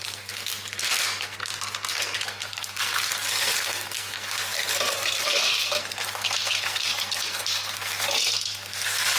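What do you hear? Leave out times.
Plastic packet of mixed berries crinkling as it is opened and handled.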